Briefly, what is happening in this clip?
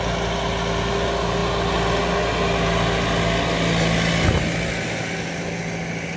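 Landini Rex 4-080 GT tractor's diesel engine running steadily under load while ploughing.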